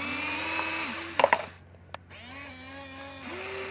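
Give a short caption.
Electric motors of a Huina radio-controlled toy excavator whining.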